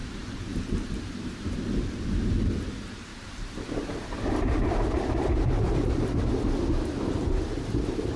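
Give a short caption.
Rolling thunder over steady rain.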